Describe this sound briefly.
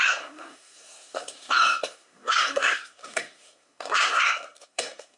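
A small puppy barking in play.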